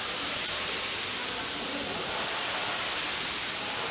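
Steady, even hiss of workshop background noise, with no distinct events.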